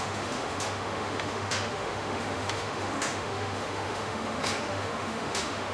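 Wooden spatula knocking against stainless steel pans as cooked rice is scooped from one pan into another and mixed: sharp clicks at irregular intervals, roughly one a second, over a steady low hum.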